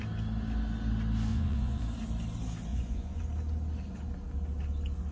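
Low, steady rumble of a vehicle engine idling, with a hum over it that fades out about two seconds in; soft chewing of a biscuit sandwich.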